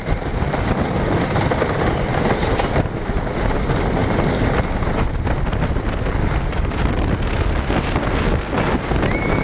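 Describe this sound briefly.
Hoosier Hurricane wooden roller coaster train running along its wooden track at speed, with a continuous rumble and clatter. Heavy wind buffets the microphone on the open front seat.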